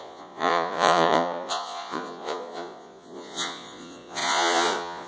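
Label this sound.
handling noise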